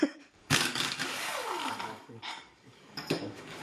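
A small motor whirring, then winding down in pitch about halfway through. A sharp click comes at the start and another near the end.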